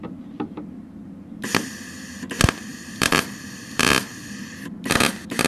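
Wire-feed (MIG) welder arc striking about one and a half seconds in, then crackling and popping in a run of short welding bursts. It is stitch-welding a patch onto thin, rusty sheet steel, with a few faint ticks before the first strike.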